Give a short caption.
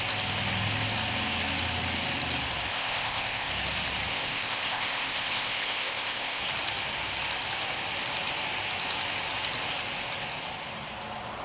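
HO-scale model freight cars rolling past close by.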